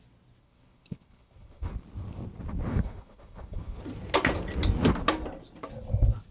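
Bottles and a glass test jar being knocked over on a small wooden table: a run of irregular clattering knocks and thuds starting about two seconds in, with a man's short vocal exclamation near the end.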